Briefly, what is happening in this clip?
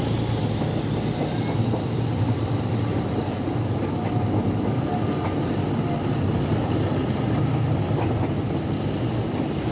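Passenger train's wheels running over the rails, a steady rumble and clickety-clack heard through an open carriage window.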